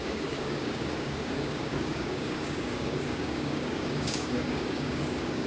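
Steady hum of an electric fan running, even throughout, with one faint click about four seconds in.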